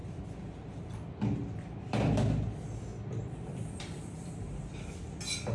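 A plastic bottle tossed in a bottle flip lands on a hard surface: a small knock, then a loud thump about two seconds in.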